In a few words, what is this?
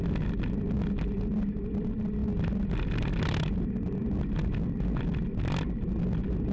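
bicycle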